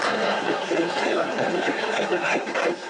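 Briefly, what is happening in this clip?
A roomful of people laughing and chattering at once.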